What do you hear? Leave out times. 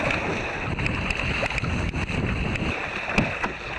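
Water splashing and rushing along a kayak as it is paddled hard, the paddle blades churning the water and spray hitting the bow.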